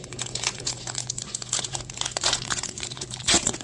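Foil booster-pack wrapper crinkling as it is handled, with a louder rip about three and a half seconds in as the pack is torn open.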